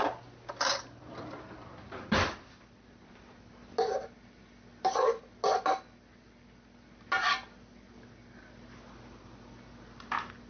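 A metal spoon clinking and knocking against a stainless steel stand-mixer bowl, about nine separate sharp strikes with the loudest about two seconds in. A faint steady hum runs beneath.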